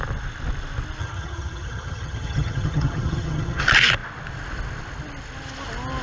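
Wind buffeting the microphone and water rushing along the hulls of a Hobie Cat catamaran under sail, with a sharp splash of spray about three and a half seconds in.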